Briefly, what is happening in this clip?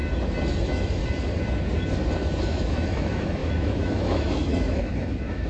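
Loaded Union Pacific freight cars (tank cars, boxcars and covered hoppers) rolling past on the rails: a loud, steady rumble of steel wheels. It swells a few times as individual cars and trucks go by.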